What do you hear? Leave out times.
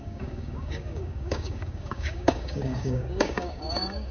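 Tennis rally on a hard court.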